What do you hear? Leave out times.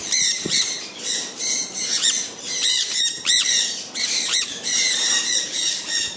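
A flock of sun conures squawking continuously, many shrill calls overlapping, with a few dull knocks.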